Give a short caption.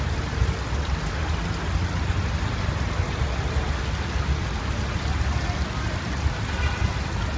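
Fountain water splashing and trickling steadily over stone slabs, over a low steady rumble.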